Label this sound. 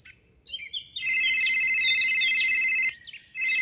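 telephone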